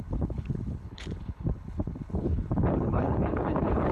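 Wind buffeting the microphone with a steady low rumble, over a few sharp crunches, plausibly footsteps on railroad-track ballast gravel, which grow denser near the end.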